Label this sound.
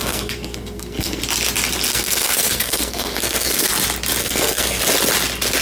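plastic bag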